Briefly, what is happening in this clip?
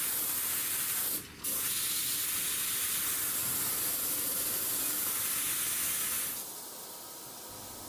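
Gravity-feed airbrush spraying paint: a steady hiss of air that stops and starts in short bursts as the trigger is pressed and released.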